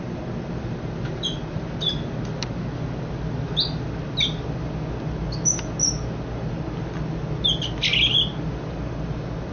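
Young northern mockingbird giving a string of short, high chirps and squeaky notes with gaps between them, the loudest and fullest cluster coming about three-quarters of the way through. A steady low hum runs underneath. The keeper takes these odd notes for a young bird still playing with its voice.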